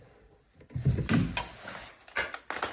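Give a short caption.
Handling sounds from small plumbing fittings.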